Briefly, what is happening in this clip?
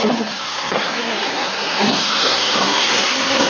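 Indistinct voices of people talking in a large echoing hall, mixed with the whine of electric R/C monster trucks running on a concrete floor.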